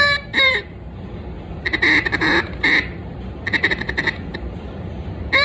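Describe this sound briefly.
Duck call with a Bois d'Arc wooden insert blown in short groups of quacks: a few clipped notes.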